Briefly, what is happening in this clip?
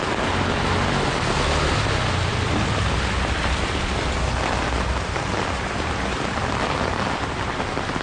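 Steady rain falling, a dense even hiss with a low rumble underneath.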